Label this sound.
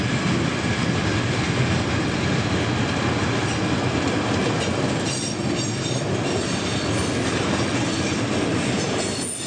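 freight train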